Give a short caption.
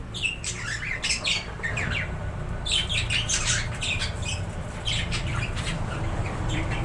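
Small caged parakeets, budgerigars, chattering.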